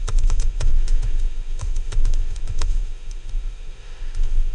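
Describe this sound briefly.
Typing on a computer keyboard: a run of irregular key clicks, with dull low thumps mixed in.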